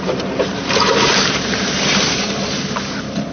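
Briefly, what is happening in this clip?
Nissan Navara engine running at a low, steady crawl, heard from inside the cab.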